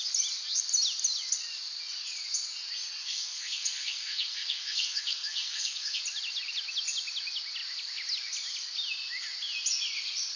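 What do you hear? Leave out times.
Birds chirping and trilling, many short calls and rapid trills, over a steady high-pitched insect drone.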